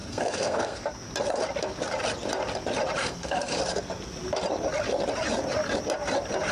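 Metal ladle stirring and scraping around a small metal saucepan in repeated strokes, with light clinks against the pot, as green curry paste and coconut milk heat toward a simmer.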